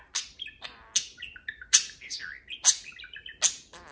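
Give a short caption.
Two pet budgerigars chattering beak to beak: a fast, unbroken stream of chirps, clicks and squeaks.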